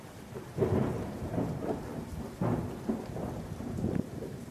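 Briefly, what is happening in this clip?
Thunder from an approaching thunderstorm, rumbling in irregular rolls mixed with gusts of wind on the microphone.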